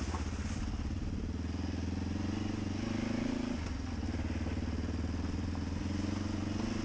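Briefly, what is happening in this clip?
Adventure motorcycle engine running at riding speed on a gravel track, its pitch climbing as it pulls and dropping back at each gear change.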